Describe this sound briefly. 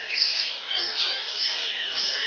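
Many white-rumped shamas singing at once: a dense, unbroken chorus of quick overlapping whistles and chattering phrases.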